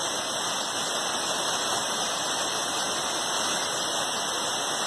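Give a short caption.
Water released through a dam's opened shutters rushing down a rocky spillway cascade: a steady, even rush of white water.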